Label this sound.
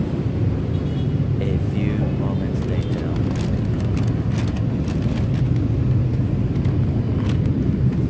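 motor scooter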